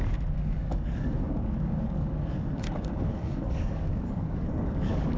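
Wind rushing over an action camera's microphone and road-bike tyres rolling on asphalt: a steady low rumble while riding, with a sharp tick about two and a half seconds in.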